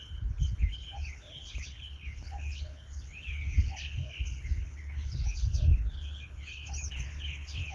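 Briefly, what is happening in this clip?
Many wild birds chirping and trilling, overlapping calls.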